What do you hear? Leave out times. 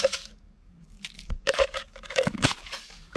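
Plastic seasoning jars being handled: MSG granules shaken from a plastic jar and screw caps twisted off and on, giving short crackling rattles and clicks in several bursts.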